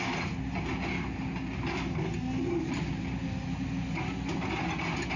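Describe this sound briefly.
A JCB tracked excavator's diesel engine and hydraulics run steadily while the arm swings and the bucket digs into a rocky bank, with repeated knocks and scrapes of the steel bucket on stone and earth.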